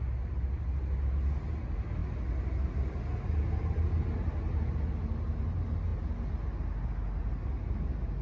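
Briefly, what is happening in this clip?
Steady low rumble of running machinery, heard from inside a truck's insulated refrigerated box.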